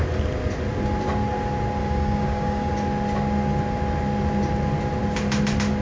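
Train running, heard from inside: a steady hum over a deep rumble, with a few thin steady tones above it. About five seconds in, short bursts of fast clattering clicks start.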